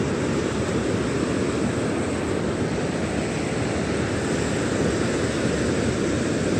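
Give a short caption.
Steady rushing noise of wind buffeting the microphone, mixed with the wash of small surf breaking and running up the sand.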